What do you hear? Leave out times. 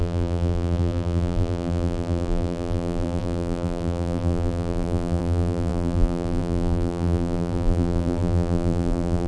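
Automatic car wash machine running, heard from inside the car: a steady low mechanical rumble with a droning hum.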